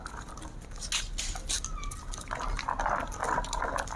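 A dog panting as it walks, in a run of short breaths over the second half, with a few sharp clicks earlier on.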